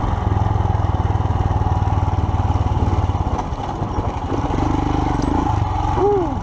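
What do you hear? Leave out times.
Royal Enfield Himalayan's 411 cc single-cylinder engine running as the bike is ridden up a dirt trail.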